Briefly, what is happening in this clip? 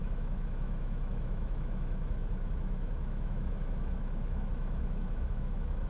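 Peterbilt 379's Cummins diesel idling through straight pipes, a steady low rumble heard from inside the cab.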